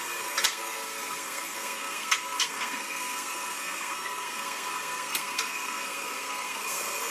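Steady mechanical hum with a high whine. Over it come a few sharp metal knocks, in pairs, as a steel pry bar levers a rail trolley loaded with a sawn marble block.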